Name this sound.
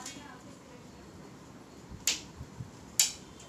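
clinks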